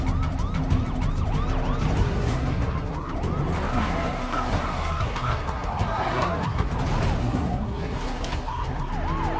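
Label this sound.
police siren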